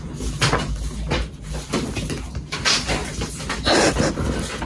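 Polymer banknotes rustling and crinkling as a handful of £20 notes is shuffled and fanned in the hand, in short bursts, the loudest about three seconds in.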